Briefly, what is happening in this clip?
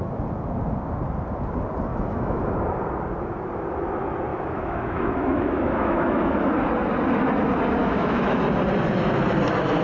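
Boeing 787 jetliner on landing approach with its gear down, flying low overhead.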